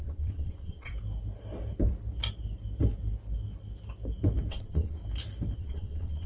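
Hand-eating sounds: fingers squishing and mixing rice with egg curry on a steel plate, with irregular soft wet clicks and smacks of chewing.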